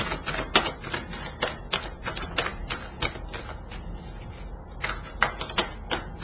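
Tarot cards being handled as clarifying cards are pulled from the deck: a run of sharp, irregular card clicks and snaps, several a second, with a pause of about a second a little past the middle.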